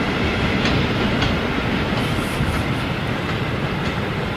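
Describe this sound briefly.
Container flat wagons of a freight train rolling past, the wheels clicking over rail joints.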